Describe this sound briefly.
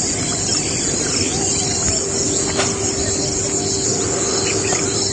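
Crickets chirring in a steady, high-pitched chorus with a rapid pulsing, and a few faint short chirps over it.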